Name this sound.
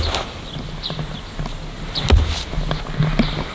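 thump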